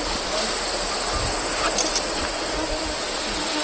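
Insects chirring steadily in a grassy meadow, a constant high, thin trill over an even hiss.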